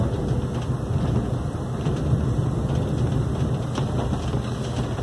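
AREX 1000 series (Hyundai Rotem) electric train heard from inside the passenger cabin while travelling: a steady low rumble.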